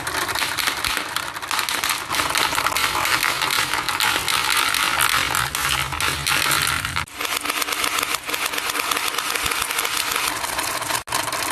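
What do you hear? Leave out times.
Dozens of marbles rolling together down a homemade marble run, a dense, steady rattle of clicks as they knock against each other, the track and its card baffles.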